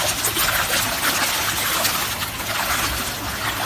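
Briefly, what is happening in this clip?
Sea water lapping and splashing against breakwater rocks: a steady wash with many small splashes.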